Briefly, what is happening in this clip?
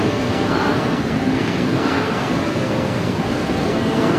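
Many motorcycles riding slowly past in a column, their engines running together at low revs in a steady mix of engine sound.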